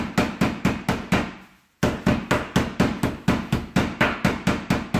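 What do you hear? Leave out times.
Rolling pin pounding a pork schnitzel flat inside a plastic bag on a wooden cutting board.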